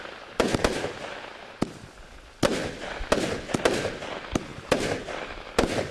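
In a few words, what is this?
firework cake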